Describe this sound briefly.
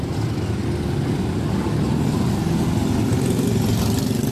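Several quarter midget race cars' small single-cylinder Briggs & Stratton Animal engines running together on a dirt oval, their pitch rising and falling as the cars circle and pass.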